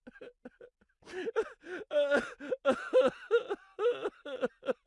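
Laughter: a run of short, repeated ha-ha sounds, with a longer rising vocal cry about two seconds in.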